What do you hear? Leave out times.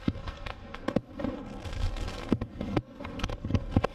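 Aerial fireworks display: shells launching and bursting in quick succession.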